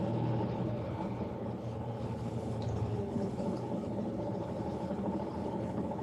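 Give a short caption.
Cabin sound of a Mercedes-Benz Citaro G articulated bus with a Voith automatic gearbox on the move: the engine and drivetrain run with a low rumble and a whine that rises in pitch as it picks up speed a few times, over road noise.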